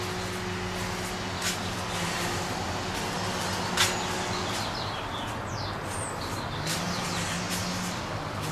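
Steady background hum and noise of traffic or machinery, with a few short high bird chirps a little past halfway and two sharp clicks.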